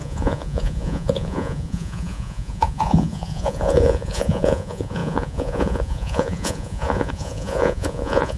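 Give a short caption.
Chalk being chewed close to the mouth.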